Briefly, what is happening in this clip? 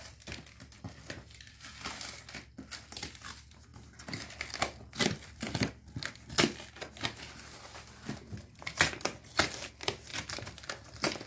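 Clear packing tape being peeled and torn off a cardboard TV box, with cardboard rustling and scraping under the hands.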